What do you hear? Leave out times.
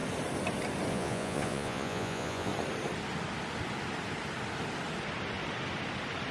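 Mountain stream rushing over rocks and a small cascade.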